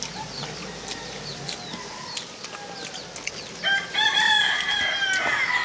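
A rooster crows once, a long held call starting about four seconds in and lasting nearly three seconds. Short, sharp ticks come before it.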